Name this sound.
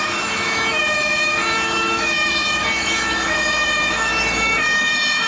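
fire truck siren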